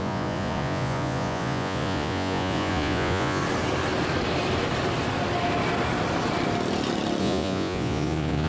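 Jet engines of a Boeing 787-8 Dreamliner running on the runway: a steady rumble and hiss that grows louder, with a heavy low rumble near the end.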